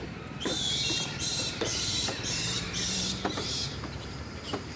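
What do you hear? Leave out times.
Plastic wheels of a toddler's ride-on tricycle rolling over brick paving.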